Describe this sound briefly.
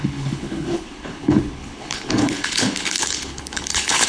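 Foil wrapper of an Upper Deck hockey card pack being torn open and crinkled by hand.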